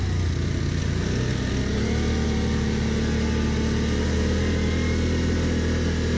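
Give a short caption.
Can-Am Outlander 570 quad's V-twin engine running under way at steady low revs.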